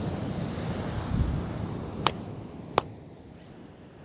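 Heavy sea surf breaking and washing over flat shoreline rocks, with wind rumbling on the microphone. Two sharp clicks, about two and three seconds in.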